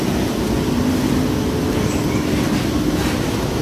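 Steady low rumble of a Eurotunnel shuttle train running through the Channel Tunnel, heard from inside a carriage, with a faint steady hum over it.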